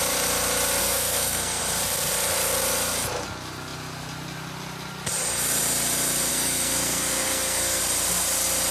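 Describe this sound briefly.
Pressure washer running and spraying soap through a foam cannon: a steady hissing spray over the machine's hum.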